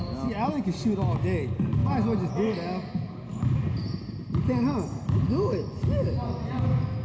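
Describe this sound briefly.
Pickup basketball game on a hardwood gym court: the ball bouncing on the floor, sneakers squeaking, and players' voices calling out, all echoing in a large hall.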